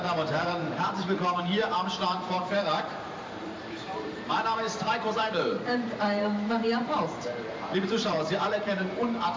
Stockum, Düsseldorf, Deutschland - düsseldorf, trade fair, hall 15
Inside hall 15 of the Düsseldorf trade fair during the DRUPA. The sound of moderated product presentations within the overall sound of different kind of machines in the wide hall ambience.
soundmap nrw - social ambiences and topographic field recordings